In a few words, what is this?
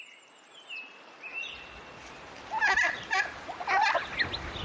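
poultry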